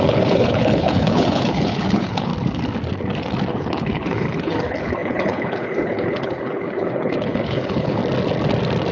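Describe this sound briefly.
2017 Triumph Bonneville T100's 900 cc parallel-twin engine running as the motorcycle rides along, with a steady rush of wind noise. The engine note rises and falls a little with the throttle.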